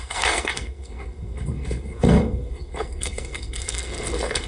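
Plastic wrap crinkling and rustling as smoked turkey necks are handled and pulled from their package, with one dull thud a little over one and a half seconds in, the loudest sound, as a neck is put into a metal pot.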